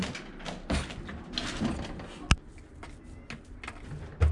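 Wire cage rattling and clattering irregularly as kittens climb and scramble on its bars, with a sharp click about halfway through and a dull thump near the end.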